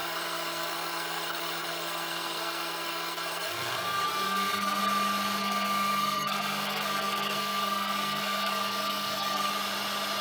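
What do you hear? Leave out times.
REU1325A CNC router with vacuum table running.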